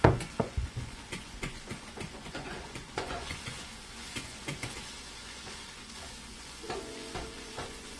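Chopped onions sizzling in a frying pan as they are stirred with a spatula, along with the tapping and clinking of a whisk beating eggs and sour cream in a glass bowl. There is a sharp knock just after the start.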